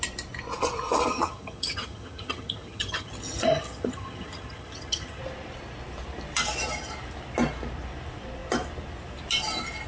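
Scattered clinks and knocks of a pot, chopsticks and ceramic bowls being handled at the table, the loudest a sharp ringing knock about three seconds in.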